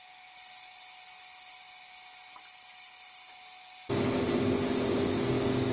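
Steady high whine of CNC machine-shop machinery with several held tones. About four seconds in it cuts sharply to a much louder, steady mechanical running noise with a low hum.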